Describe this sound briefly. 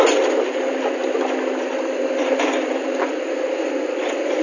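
Diesel engine of a Hyundai crawler excavator running under load with a fast, rhythmic clatter while it digs and loads rock into a dump truck, with a few louder knocks of rock.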